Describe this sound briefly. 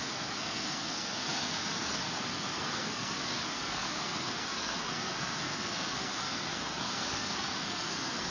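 Water rushing steadily through a fish ladder, a strong current making an even, continuous rush.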